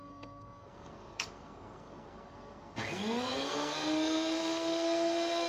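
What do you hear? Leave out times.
A table saw winding down after being switched off.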